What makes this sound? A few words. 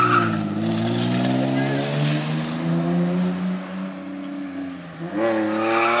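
pickup truck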